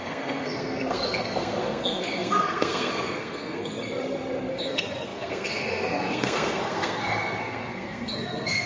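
Badminton rally in a sports hall: rackets striking the shuttlecock in sharp knocks at irregular intervals, and court shoes squeaking on the floor, over the echoing murmur of the hall.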